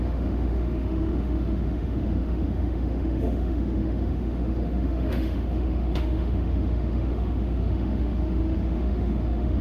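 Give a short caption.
Steady running noise heard from inside a moving Metrolink passenger coach.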